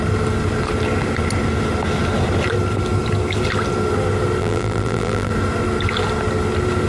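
Scattered faint clicks and crackles of close handling, a float rod being lifted and swung out among dry reed stems, with the loudest click right at the start.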